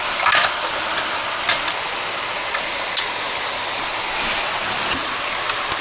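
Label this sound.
computer case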